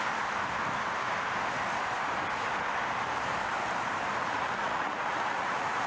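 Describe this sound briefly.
Steady jet engine and traffic noise as a regional jet with under-wing engines slows on the runway and taxis past, its engines near idle.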